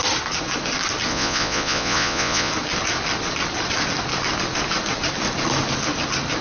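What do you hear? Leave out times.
Guinea pigs gnawing and chewing on a whole pumpkin.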